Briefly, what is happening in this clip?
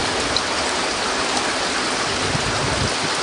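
Heavy rain pouring down steadily, an even unbroken hiss.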